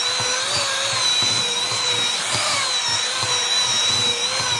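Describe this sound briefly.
Electric hand mixer with dough hooks running steadily while kneading bread dough in a bowl: a high motor whine that wavers slightly in pitch.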